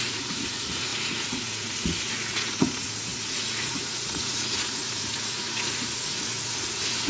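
Sliced onions sizzling in hot oil in a stainless-steel Instant Pot inner pot on sauté mode, stirred with a silicone spatula. A steady frying hiss runs throughout, with a couple of light knocks of the spatula against the pot about one and a half and two and a half seconds in.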